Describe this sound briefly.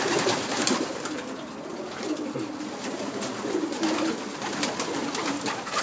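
Many racing pigeons cooing at once in a wooden loft, a continuous overlapping warble, with scattered sharp clicks.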